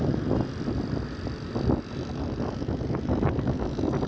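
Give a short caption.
Wind buffeting a helmet-mounted phone's microphone on a moving motorcycle, with the motorcycle's engine and the surrounding traffic underneath.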